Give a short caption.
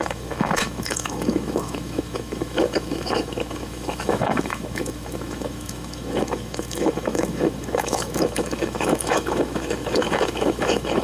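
Close-miked eating of tomato cream spaghetti.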